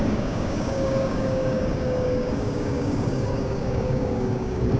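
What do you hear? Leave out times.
Tobu 9050-series electric train running, with a steady rumble of wheels on rail. Several thin motor whine tones glide slowly down in pitch as the train slows.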